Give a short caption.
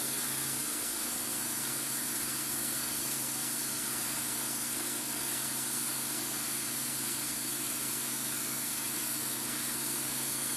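Fadal CNC machining center milling metal expansion links with an end mill: a steady machine hum and whine from the spindle and the cut.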